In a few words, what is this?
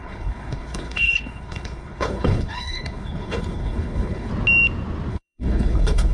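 traffic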